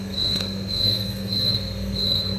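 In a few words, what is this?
cricket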